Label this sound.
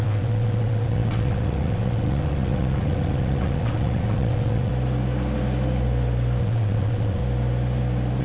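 loader engine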